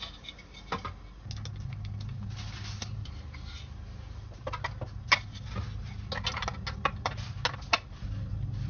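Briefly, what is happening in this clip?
Hard plastic toy-kit parts being handled and fitted together by hand: scattered sharp clicks and taps of plastic on plastic.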